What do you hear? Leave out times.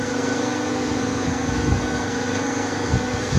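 Sheet-metal machine's motor running with a steady hum, with a few sharp mechanical knocks and clicks.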